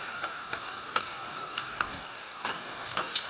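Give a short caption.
Steady hiss of water and wind rushing past a Farrier F-31 trimaran under sail, with a dozen or so sharp, irregular clicks from lines and deck hardware being handled.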